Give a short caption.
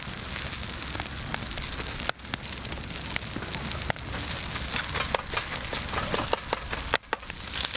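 Monjayaki frying on a steel griddle over a wood fire.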